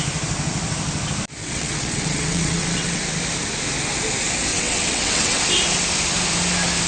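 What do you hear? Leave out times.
Motor scooters and a car driving through a flooded street: their engines run while water splashes and washes around the wheels, a steady mix of engine noise and rushing water.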